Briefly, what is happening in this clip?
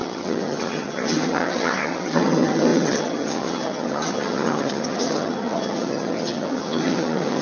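Scattered hand clapping and murmuring voices from an audience in a hall.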